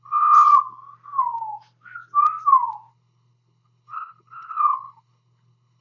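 A person whistling a short tune: about six notes in three phrases, most of them sliding down in pitch at the end.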